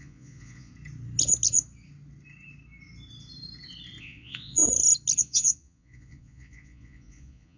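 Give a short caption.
Blue-crowned hanging parrot (serindit) giving shrill, high-pitched calls.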